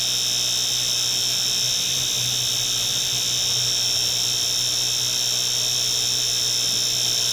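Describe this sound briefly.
Brushless DC computer fan, modified for higher speed, running flat out with a steady high-pitched whine over a low hum.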